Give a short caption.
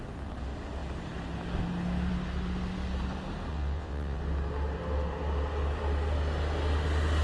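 Street traffic on a wet road: passing vehicles with the hiss of tyres on wet tarmac.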